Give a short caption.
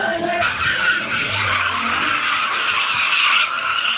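Tires squealing without a break as a Ford Crown Victoria sedan spins donuts in a smoky burnout: a steady high screech that wavers slightly in pitch.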